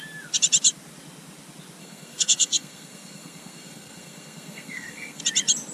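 Great tits calling in a nest box: three short bursts of four or five rapid, high chattering notes, a second and a half to three seconds apart, with a few thin sliding calls between them.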